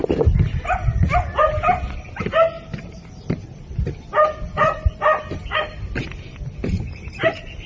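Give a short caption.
Repeated short, high yelping calls from an animal, coming in bursts of several at a time with pauses between them.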